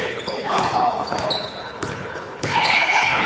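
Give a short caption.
Live girls' basketball game in a large gym: a basketball bounces repeatedly on the hardwood court amid scattered shouts from players and spectators, all echoing in the hall.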